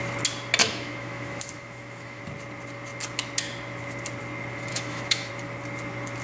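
Clear Scotch tape and paper being handled: a scatter of short clicks and rustles as tape is pulled off the roll and pressed down onto the paper sheets, over a steady faint hum.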